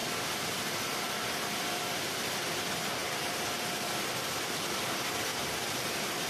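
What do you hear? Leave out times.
Steady, even machinery noise of a factory box-palletizing line, like a continuous rush of air, with a faint steady tone through most of it and no distinct strokes or clunks.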